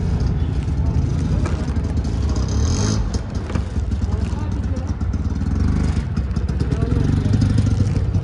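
Auto rickshaw's small engine idling steadily with a low rumble, with a brief burst of noise about two and a half seconds in.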